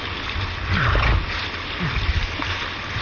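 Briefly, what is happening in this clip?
Whitewater rapids heard from a kayak-mounted camera at water level: rushing water with irregular low thumps, gurgles and splashes as waves wash over the camera.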